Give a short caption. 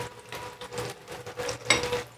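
Flour-coated whole eggplants shallow-frying in hot oil in a pan, sizzling with irregular crackles and pops, over a faint steady hum.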